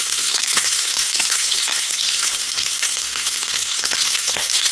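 Food sizzling on a hot flat-top griddle: a steady hiss with frequent sharp pops and crackles.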